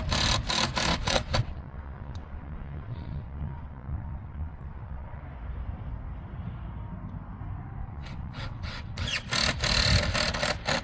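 Hands working at a plastic outdoor electrical box: bursts of rapid scraping and clicking, first with a short laugh at the start, then again for a few seconds near the end, over a steady low rumble.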